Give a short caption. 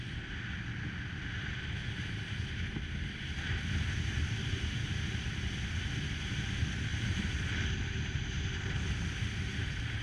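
Cruiser motorcycle riding at speed: wind rushing past and the engine running underneath.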